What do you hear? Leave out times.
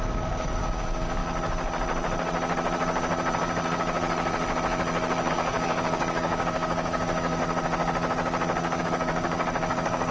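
Helicopter rotor and turbine running steadily, heard from on board: a fast, even chop of the blades under a constant whine.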